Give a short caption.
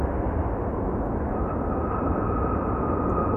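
Boeing 787 jetliner landing: a steady loud jet roar from its turbofan engines.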